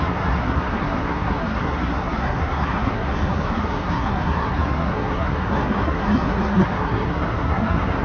Heinz-Nixdorf-Ring, Paderborn, Deutschland - Hoepperteich ueber Wasser
My ministry
for you
says the place
is this:
There is a nest
in the middle of
everything
and you can come and go
as you like
as long as you
cry out
to me.